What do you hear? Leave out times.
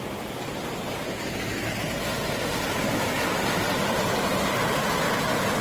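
Water splashing and washing as vehicles drive through a flooded road, with engine noise underneath.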